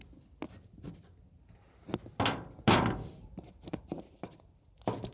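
Handling noise from the camera being moved around: a string of knocks and thumps with rubbing, the loudest two close together about halfway through.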